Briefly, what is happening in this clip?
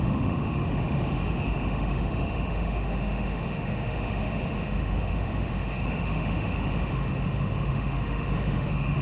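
Voyager space-sound recording presented as the sound of Neptune, meaning its radio and plasma emissions converted to audio.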